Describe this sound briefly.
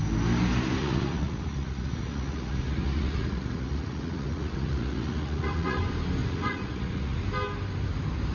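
Steady rumble of city street traffic, with jeepneys, cars and motorcycles running past.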